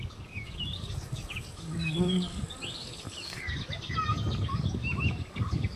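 Outdoor chorus of several birds chirping and calling in quick, varied notes, over a faint steady high-pitched insect drone.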